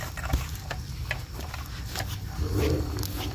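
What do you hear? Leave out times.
Irregular footsteps through grass and light handling clicks on a handheld phone, over a low wind rumble on the microphone.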